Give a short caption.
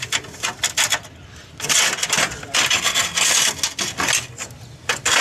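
Socket ratchet clicking rapidly in about five short bursts while bolts on the water pump pulley and fan clutch are run in.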